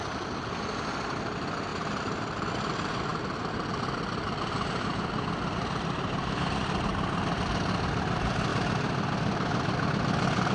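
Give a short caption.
Diesel locomotive hauling a passenger train.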